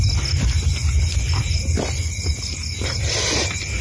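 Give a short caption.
Crickets chirping in a rapid, even pulse, with footsteps through grass and scrub.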